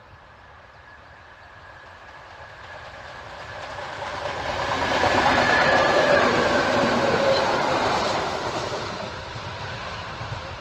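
EN57 electric multiple unit passing: the sound of its wheels on the rails and its running gear builds as it approaches, peaks about halfway through, then fades as the train moves away.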